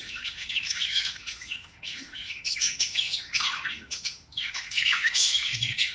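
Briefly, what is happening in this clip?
Pet budgerigars chirping and chattering in a dense, almost unbroken stream of high calls, with a few short pauses.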